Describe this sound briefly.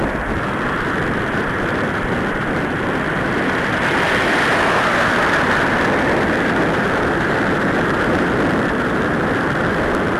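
Loud, steady rush of wind on the microphone of a camera moving on a bicycle, mixed with road noise from city traffic.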